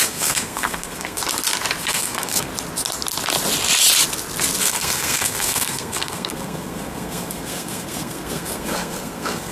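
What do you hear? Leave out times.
Parchment baking paper crinkling and tearing as it is peeled away from the sides of a baked sponge cake.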